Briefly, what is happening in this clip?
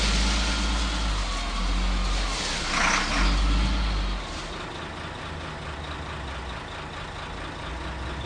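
Heavy engines of a front-end loader and a dump truck running loud and revving, with a wavering whine over the rumble.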